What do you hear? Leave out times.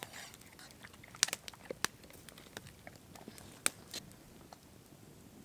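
Dog crunching a raw carrot.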